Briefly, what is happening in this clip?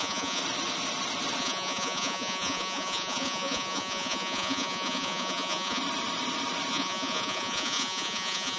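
Carriage-fed sawmill band saw ripping a small-leaf acacia log.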